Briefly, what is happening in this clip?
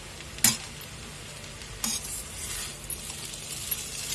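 Chow mein noodles frying in a metal kadhai over a low gas flame while a perforated metal spatula stirs and scrapes them, with a faint steady sizzle.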